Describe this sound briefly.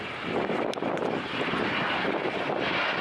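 Jet engine noise from a Boeing 787-9 Dreamliner on final approach with its gear down.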